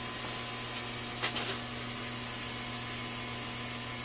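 Room tone: a steady low electrical hum with hiss, and one faint click about a second in.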